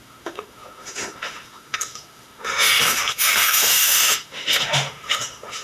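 A woman blowing out hard through pursed lips, a hissing breath in two pushes about three seconds in, against the burn of extra-spicy food. A few faint clicks before and after.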